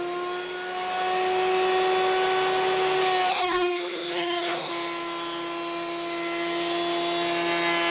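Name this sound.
jointer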